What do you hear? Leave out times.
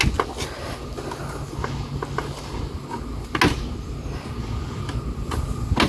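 Plastic radiator fan shroud being worked by hand in a car's engine bay: a handful of sharp knocks and clicks as it bumps against the radiator and surrounding parts.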